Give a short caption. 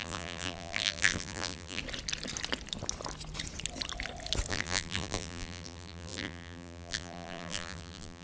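Close-miked chewing of jajangmyeon (thick noodles in black bean sauce): wet mouth sounds with a steady run of small clicks.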